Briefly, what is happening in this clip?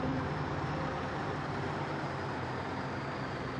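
Scania log truck loaded with timber driving past on a gravel road: its diesel engine runs steadily over tyre noise on the gravel, with a faint high whine that slowly falls in pitch.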